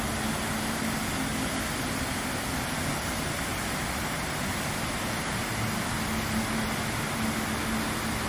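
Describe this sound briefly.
Large river waterfall and rapids rushing: a loud, steady, even roar of white water pouring over rock ledges.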